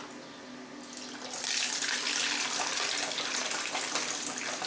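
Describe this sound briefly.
Bread kvass poured from a steel pot through a funnel into a beer bottle.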